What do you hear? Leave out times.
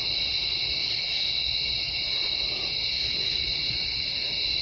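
Steady night insect chorus: several high, continuous, shrill tones layered together without a break.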